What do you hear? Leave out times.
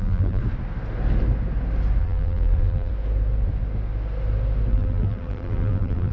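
Thermo King SLX trailer refrigeration unit's diesel engine running at a steady speed, a low steady hum with several tones.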